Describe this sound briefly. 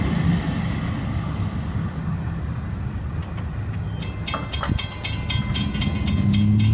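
The rumble of a passing intermodal freight train fades as its last cars move off.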